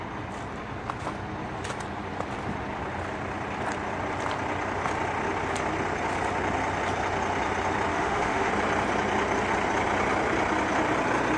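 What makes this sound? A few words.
truck engine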